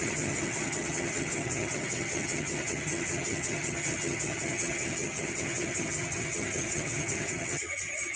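An engine running at a steady idle, its low pulsing hum cutting away abruptly near the end.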